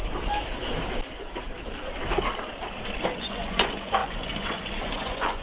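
Steady outdoor background rumble with scattered short clicks and knocks and snatches of faint distant voices.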